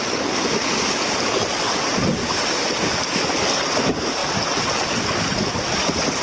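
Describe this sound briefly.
Rushing, splashing water of a shallow river riffle around a kayak running the rapid, with wind on the microphone.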